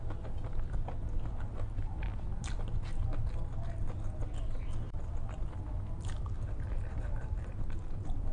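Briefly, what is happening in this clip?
Close-miked chewing and mouth sounds of a person eating chicken curry and rice by hand.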